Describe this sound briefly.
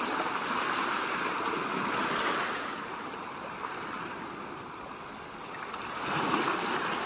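Small, gentle sea waves breaking and washing up a sandy beach.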